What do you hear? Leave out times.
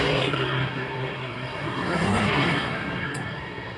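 Two motor vehicles passing close by on the road, one after the other: each engine and tyre noise swells and fades.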